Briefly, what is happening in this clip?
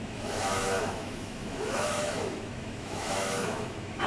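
UV6090 flatbed UV printer's print-head carriage sweeping back and forth while printing on golf balls.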